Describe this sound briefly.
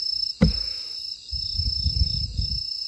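Crickets chirping steadily, a high trill in short even pulses.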